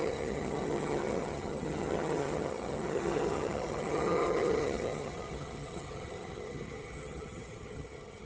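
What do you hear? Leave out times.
A train passing by on the track, its wheels rumbling on the rails with a string of repeated louder beats as the cars go past.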